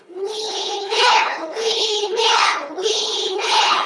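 Young children singing a short line of held notes, in several phrases.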